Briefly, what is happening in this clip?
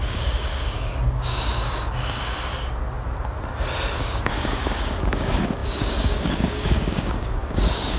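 A man breathing hard through a training mask while doing squats.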